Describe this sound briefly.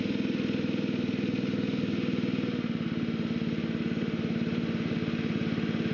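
The small petrol engine of a 7¼-inch gauge miniature locomotive runs flat out at full power, labouring to haul a heavy freight train of full-size-built wagons.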